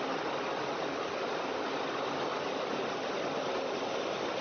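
Taiwan High Speed Rail 700T train rolling along the station platform: a steady, even rushing noise of wheels and running gear.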